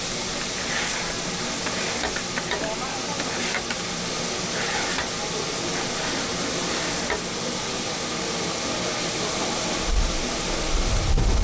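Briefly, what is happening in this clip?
Food sizzling steadily on a hot street-stall griddle, with a metal spatula clicking and scraping as the food is stirred and turned.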